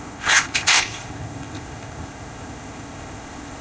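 Three quick, quiet clicks within half a second, starting about half a second in: a spring-powered Bear River 1911 steel BB pistol being handled between shots, typical of its slide being cocked.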